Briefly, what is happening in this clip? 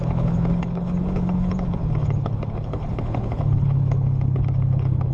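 Side-by-side UTV engine running under way.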